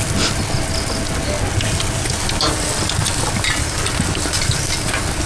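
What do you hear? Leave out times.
Pork and shrimp sizzling on a metal barbecue grill, a steady hiss with occasional sharp clicks and crackles.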